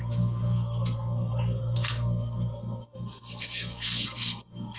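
Mother cat licking her newborn kittens, soft rasping strokes of a rough tongue, loudest in two stretches in the second half. A steady low electrical hum runs beneath and cuts off about three seconds in.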